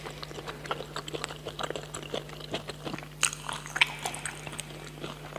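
Close-miked chewing and biting of roasted dog meat: a string of irregular wet mouth clicks and small crunches, the sharpest snaps about three and three and a half seconds in, over a steady low hum.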